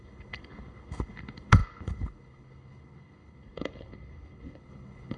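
A dry chunk of multani mitti (Fuller's earth clay) bitten with a sharp crack about one and a half seconds in, followed by brief crunching. A second crunch comes about three and a half seconds in, with small crumbly clicks in between.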